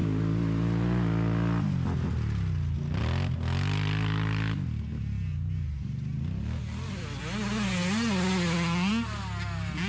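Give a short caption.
ATV engine being ridden hard, its pitch climbing and falling repeatedly as the throttle is opened and shut through the turns.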